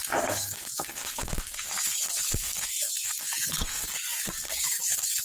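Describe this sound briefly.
Oil sizzling steadily in a pan as a tempering of dried red chillies, green chillies, curry leaves and whole spices fries, with a few sharp pops.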